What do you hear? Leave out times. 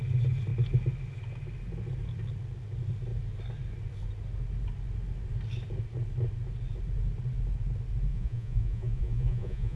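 Low, steady rumble of a car heard from inside its cabin as it moves off slowly, with a few faint clicks.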